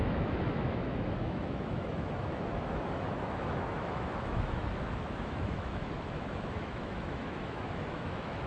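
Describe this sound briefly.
Ocean surf breaking against rocks below a sea cliff, a steady wash of noise that swells and eases with each set of waves. Wind gusts across the microphone.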